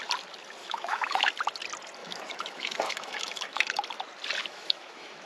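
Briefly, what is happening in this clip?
Water trickling and sloshing, with irregular small clicks and knocks scattered through it.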